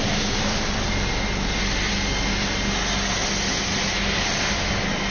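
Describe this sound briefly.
Steady drone of running machine-shop machinery: a low hum under a noisy wash.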